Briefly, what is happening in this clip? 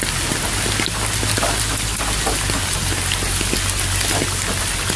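Steady rain falling, with many close drops landing as scattered sharp ticks over an even hiss and a low rumble underneath.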